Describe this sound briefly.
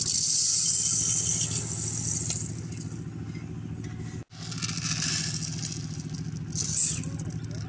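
Dry urad dal poured from a plastic bowl into an aluminium pot, the grains rattling and hissing against the metal in several pours.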